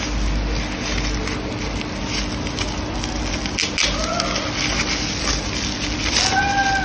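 Bubble wrap rustling and crinkling as it is pulled off a stainless-steel wristwatch, with two sharp snaps close together about three and a half seconds in, the loudest sounds.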